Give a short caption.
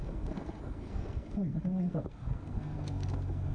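Wind buffeting a bike-mounted action camera's microphone while riding at speed on a road.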